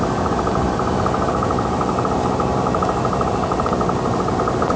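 Steady hiss with the faint, distant high whine of an electric RC warbird's motor and propeller in flight, drifting slowly in pitch, over a rapid even pulsing.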